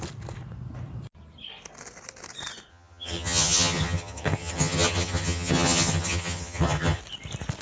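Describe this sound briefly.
Guinea pigs eating, chewing and tearing at plants.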